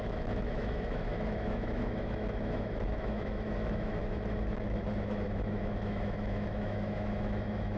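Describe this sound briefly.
1971 Ford Capri 2.0-litre race car's engine running hard at high revs, loud and steady, heard from inside the cockpit.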